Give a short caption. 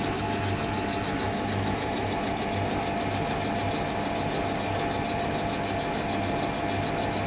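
Samsung Eco Bubble front-loading washing machine running mid-wash with water in the drum: a steady low hum and a constant whine, overlaid by a fast, even, high-pitched pulsing.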